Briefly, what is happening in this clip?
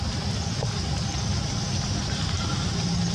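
Steady outdoor background noise with a low rumble throughout.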